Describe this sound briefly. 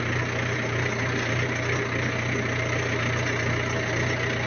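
Tractor's diesel engine running at a steady speed with an even, unchanging note.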